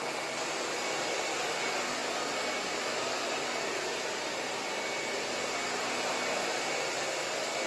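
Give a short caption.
Handheld hair dryer running steadily, blowing warm air through the hose of a soft bonnet hooded dryer attachment: an even, continuous whir with a faint high whine.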